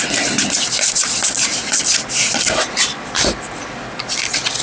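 Donruss football trading cards being flipped through by hand: faint soft ticks and swishes as each card slides off the stack, with one sharper click about three and a half seconds in.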